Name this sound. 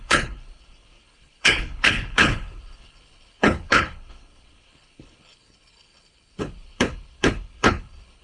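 strikes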